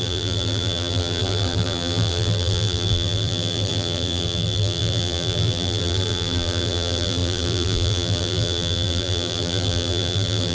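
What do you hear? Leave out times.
F/A-18 Hornet's twin jet engines running steadily while the jet taxis, heard from inside the cockpit: a constant high whine over a low rumble.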